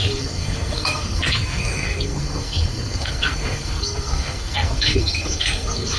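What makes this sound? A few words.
rooster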